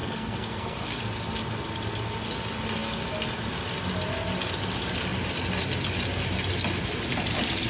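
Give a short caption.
Patties of crab paste frying in oil in a nonstick pan, a steady sizzle.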